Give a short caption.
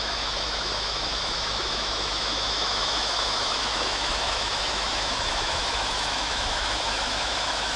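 Shallow river water running over a rocky riffle.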